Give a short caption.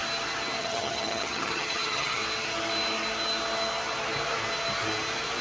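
Stick vacuum running steadily, a constant motor hum with a high whine, as its floor head is pushed back and forth over hardwood and rubber floor mats. A few light knocks sound now and then.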